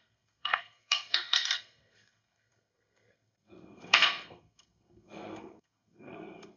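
Small metal tools and parts being handled and set down on a workbench. A few quick clinks come about half a second in, a louder knock follows about three and a half seconds in, then two softer, longer handling sounds.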